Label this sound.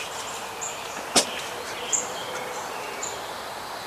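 air rifle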